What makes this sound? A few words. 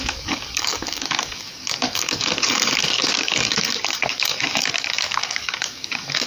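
snack packet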